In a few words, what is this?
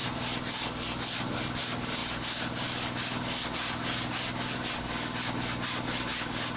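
sanding block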